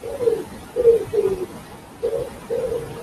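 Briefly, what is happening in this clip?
A pigeon cooing faintly: three phrases of low, slightly falling coos, the last phrase shorter.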